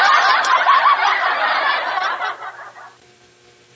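Laughter, dense and busy, fading away about three seconds in.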